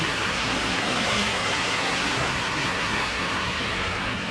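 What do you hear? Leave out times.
Steady outdoor rush of wind and sea surf, with uneven low buffeting of wind on the microphone.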